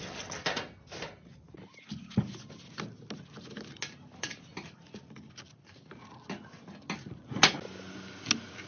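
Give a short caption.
Metal clinks, knocks and rattles of an old electric cut-off saw being taken apart by hand: tools on screws and housing parts being lifted and set down.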